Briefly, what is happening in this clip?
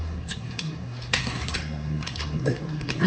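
Cooked crab shell being cracked and picked apart by hand: irregular sharp clicks and crackles of breaking shell, over a steady low hum.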